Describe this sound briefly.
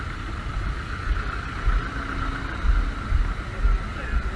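Street traffic on a wet road: a steady hum of idling and passing vehicles.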